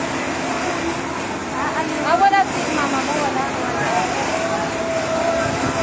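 Voices shouting over a steady engine-like rumble, with the loudest shout about two and a half seconds in.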